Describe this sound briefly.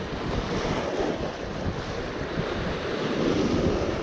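Sea waves breaking and washing over a rocky shore, with strong wind buffeting the microphone in a flickering low rumble.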